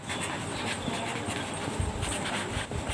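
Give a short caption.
A pen scratching faintly on paper while a word is handwritten, a run of short, uneven strokes.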